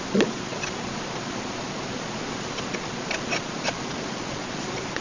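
Needle-nose pliers working the nut of a fan adapter plug on a plastic junction box: a few faint, scattered metal-on-plastic clicks and ticks over a steady background hiss.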